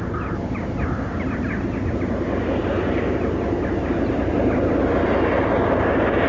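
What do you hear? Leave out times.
Birds calling in a run of short repeated calls.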